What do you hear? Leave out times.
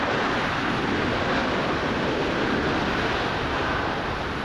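Airbus A330-300 jet engines during landing rollout.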